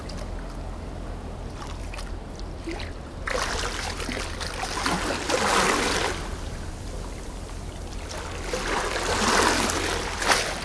岐頭村, Baisha Township - Waves and tides
Sound of the waves, Small beach, Tide
Zoom H6 +Rode NT4